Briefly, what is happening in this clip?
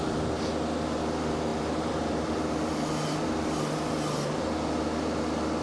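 Mini skid steer's engine running steadily at working throttle.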